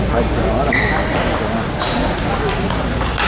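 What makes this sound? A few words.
table tennis ball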